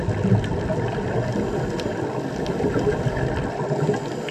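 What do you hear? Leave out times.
Underwater ambience from a camera filming on a coral reef.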